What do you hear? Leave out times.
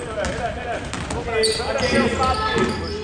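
Basketball game on a wooden court: a basketball bouncing amid crowd voices.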